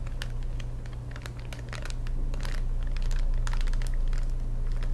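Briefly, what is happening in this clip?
Fingernails tapping quickly and irregularly on a plastic-wrapped pocket tissue pack, making sharp clicks with some crinkling of the wrapper, over a low steady hum.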